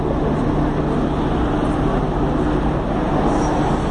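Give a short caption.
Bus engine idling with a steady low hum, heard from inside the passenger cabin.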